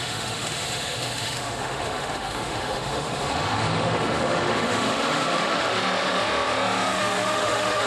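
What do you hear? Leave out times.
Twin engines of a 32-foot Active Thunder performance powerboat running at low speed with a rough, noisy rumble.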